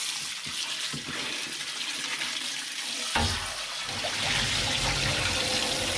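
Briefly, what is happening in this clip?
Kitchen tap running onto parboiled chicken pieces in a frying pan in a stainless-steel sink, rinsing off the scum and fat.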